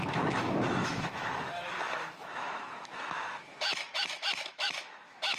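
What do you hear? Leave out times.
Rustling noise.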